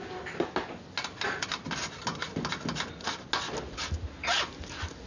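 A spatula scraping and pressing steamed monkfish liver through a fine metal-mesh drum sieve, making a repeated rasping scrape on the mesh. A few light knocks come first as chunks of liver are dropped onto the sieve.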